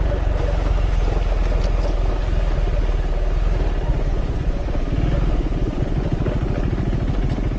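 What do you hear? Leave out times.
KTM 390 Adventure's single-cylinder engine running steadily at low speed on a rough dirt track.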